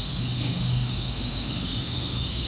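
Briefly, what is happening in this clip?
Syma X5UW quadcopter's small motors and propellers whirring as it flies at a distance: a steady high whine over a low hum.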